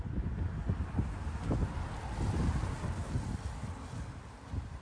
Sound effects > Vehicles
Montées Mont Rose
Density, Marseille, urban